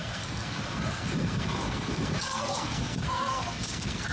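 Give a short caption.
A handler's short, repeated vocal calls to a dog over running footfalls on grass.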